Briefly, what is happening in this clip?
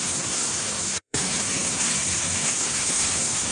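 Ultrasonic cleaning tank running with the water cavitating: a steady hiss over a low hum that starts abruptly.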